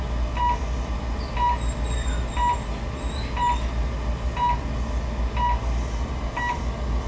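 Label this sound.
therapy laser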